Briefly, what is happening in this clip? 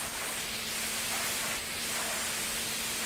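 Wind rushing over the onboard camera's microphone of a Flyzone Seawind RC seaplane in flight, with the steady hum of its electric motor and propeller underneath.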